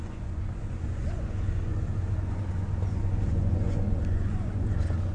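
Steady engine drone under a heavy low rumble of wind on the microphone.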